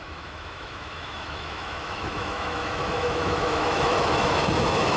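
JR 185 series electric train approaching and running past, its rail and running noise growing steadily louder as it nears, with a whine through it and a jump in loudness about four and a half seconds in as it draws level.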